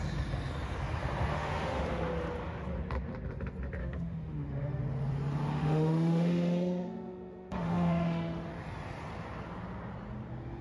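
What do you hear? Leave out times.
Cars accelerating hard past one after another with loud engine noise: a blue early-1970s Chevrolet Nova.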